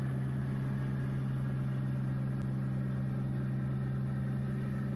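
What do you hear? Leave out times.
New Holland 8060 combine harvester running under load while harvesting rice, its engine and threshing machinery giving a steady low hum.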